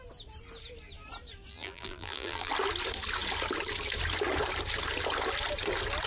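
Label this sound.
water splashing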